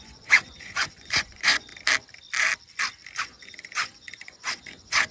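Shimano baitcasting reel's drag clicking in single, uneven ticks, about two a second, as a fish slowly pulls line off the spool.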